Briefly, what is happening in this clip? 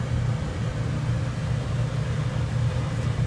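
Air-conditioner outdoor unit machinery running with a steady low hum and rumble.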